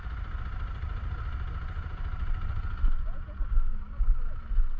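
Zontes GK 350's single-cylinder engine idling steadily, with gusts of wind rumbling on the microphone in the second half.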